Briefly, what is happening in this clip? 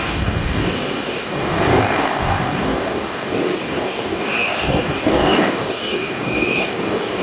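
Align T-Rex 760 electric RC helicopter in flight: a whining motor and rotor tone that rises and falls in pitch as it manoeuvres, with gusts of wind rumbling on the microphone.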